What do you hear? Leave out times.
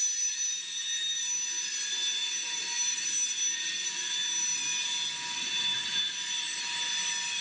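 Freight train of covered hoppers and tank cars rolling past, its wheels squealing in several steady high-pitched tones over the rumble of the cars.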